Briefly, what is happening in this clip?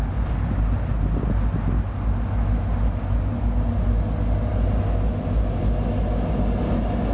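A Union Pacific freight train passing close by: the diesel locomotives run with a steady heavy rumble as they approach and go by, with a thin high wheel squeal as they pass.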